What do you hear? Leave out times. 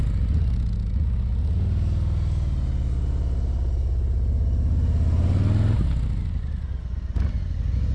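Harley-Davidson Ultra Limited's V-twin engine running at low revs during slow-speed riding and turning. Its pitch and loudness rise and fall several times as the touring motorcycle comes and goes past.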